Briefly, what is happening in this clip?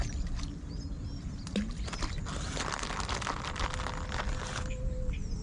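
Marsh ambience: small birds chirping over a steady low rumble of wind on the microphone.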